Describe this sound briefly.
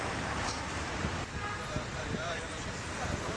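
Busy city street noise: traffic running steadily with voices in the background.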